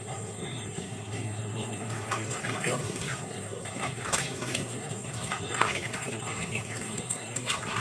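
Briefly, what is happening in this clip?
Muscovy ducks bathing in a basin of water: irregular small splashes and drips as they dip their heads and bodies in and shake.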